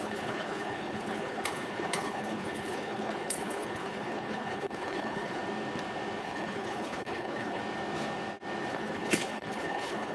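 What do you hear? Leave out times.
Steady hum of a kitchen stove and appliances, with several steady tones, while a pot of water heats on a black glass hob; a few light clicks of pots and utensils.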